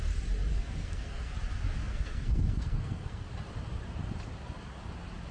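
Car traffic going around a roundabout, with wind buffeting the microphone as a low rumble that swells briefly about two seconds in.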